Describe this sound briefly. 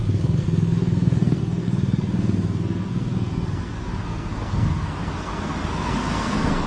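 Motor vehicles in street traffic: a steady low engine hum.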